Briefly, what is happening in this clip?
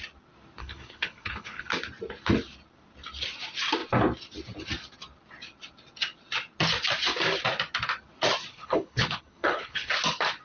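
Tarot cards being shuffled and handled.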